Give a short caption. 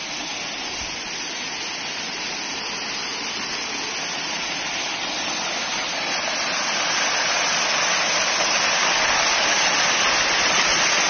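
Water spilling over a small stone weir from a pond into a creek: a steady rushing splash.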